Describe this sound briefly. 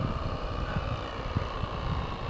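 Live-steam model speed boat's small steam engine and propeller running at speed, a steady mechanical whir with several held tones.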